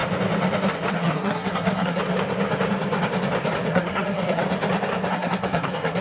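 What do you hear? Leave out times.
Steam locomotive hauling a passenger train past, working hard, its chimney exhaust beating rapidly over the rumble of the carriages on the rails.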